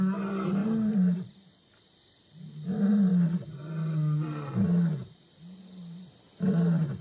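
Male African lion roaring: a bout of deep, loud roars, the first ones long and the last ones shorter and more spaced out.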